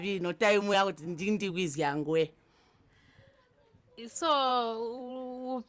On Zubo fishing rig, Binga harbour, Zimbabwe - Bbindawuko Banakazi audio self-empowerment
the fishing women swop the mic and continue recording...
“Zubo Trust brings women together for self-empowerment”.